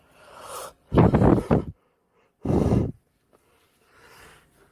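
Foil peel-off seal of a Pringles can being torn back from the rim: two loud ripping pulls, the first about a second in and nearly a second long, the second shorter, about two and a half seconds in, after a softer rustle.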